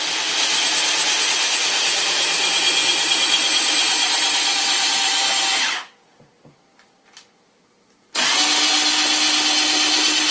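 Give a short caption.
Power drill running a threaded-rod lead screw to raise and lower the saw blade of a homemade table saw.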